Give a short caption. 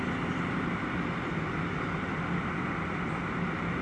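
Steady drone of an idling vehicle engine, a constant low hum under outdoor noise.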